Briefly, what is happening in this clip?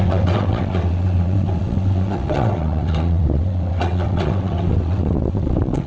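Komatsu PC210 hydraulic excavator's diesel engine running steadily under load while it digs, with repeated scrapes and clanks of the steel bucket in the earth.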